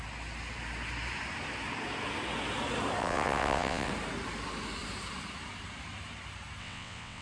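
A black SUV drives past on the road, its tyre and engine noise swelling to a peak about three and a half seconds in, then fading away.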